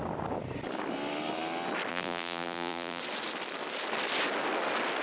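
Small motorcycle engine running under way, its note climbing twice as the bike picks up speed, with wind buffeting the microphone.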